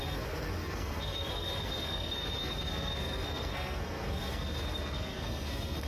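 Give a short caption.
Coaches from the derailed North East Express being hauled slowly along the track: a steady low rumble, with a high wheel squeal that comes and goes several times.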